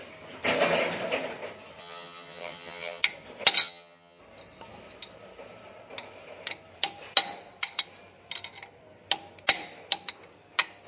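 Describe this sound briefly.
Steel ball-peen hammer striking a steel punch held against the differential ring gear of a reach truck's drive wheel unit.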